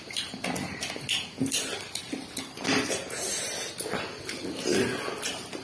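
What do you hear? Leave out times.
Close mouth sounds of eating by hand: chewing and wet lip-smacking, with scattered sharp clicks and light scrapes of fingers and rice against metal woks.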